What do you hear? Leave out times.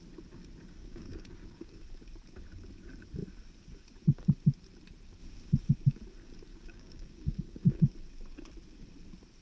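Muffled underwater rumble of water moving past a camera housing mounted on a speargun during a slow dive glide.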